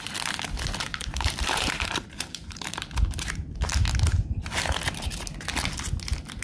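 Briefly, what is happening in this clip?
Plastic trading-card pack wrapper crinkling and tearing as the pack is opened, in irregular crackles.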